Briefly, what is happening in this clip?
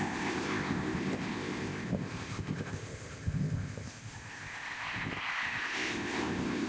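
Small sea waves breaking on the shore and washing up the beach in foamy surf.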